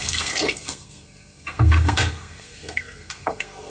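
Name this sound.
water pouring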